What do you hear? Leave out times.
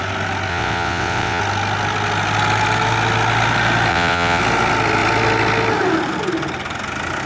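Fiat 640 tractor's four-cylinder diesel engine running under load while pushing sand with a front blade.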